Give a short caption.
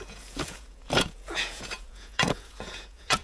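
A hand digging tool striking rock and packed earth over and over, knocking away loose stones overhead.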